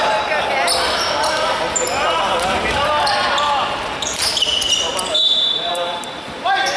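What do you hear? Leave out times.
A basketball being dribbled on a hardwood court, with players' voices calling out, in a large sports hall.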